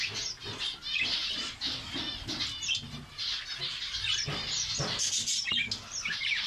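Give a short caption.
A colony of zebra finches chirping and calling, many short overlapping chirps without pause, with wings fluttering now and then.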